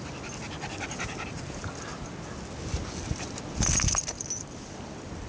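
Shiba Inu panting in the heat. About three and a half seconds in there is a short, loud burst of rustling and bumping as the dog's head brushes against the camera.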